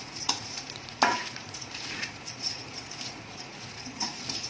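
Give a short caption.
Perforated steel spoon scraping and clinking against a stainless steel pan as coconut rice is stirred and tossed: irregular metal-on-metal scrapes and knocks, with a soft rustle of the rice.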